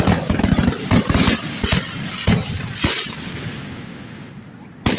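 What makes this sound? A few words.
fireworks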